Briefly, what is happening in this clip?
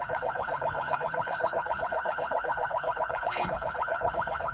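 Fire engine's siren in yelp mode, sweeping rapidly up and down.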